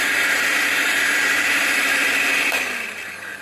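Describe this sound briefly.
Morphy Richards 300 electric hand mixer, after two clicks, running with its beaters whisking runny whipping cream in a glass bowl.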